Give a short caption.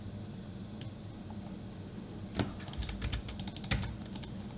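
Computer keyboard typing.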